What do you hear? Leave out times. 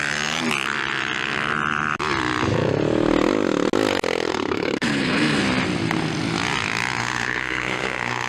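Small four-stroke dirt bike engines revving hard and easing off again and again as the bikes race past and take jumps, the pitch rising and falling throughout.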